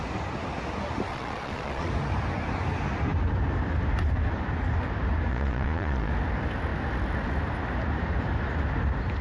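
Outdoor city ambience: steady traffic noise, with wind rumbling on the microphone.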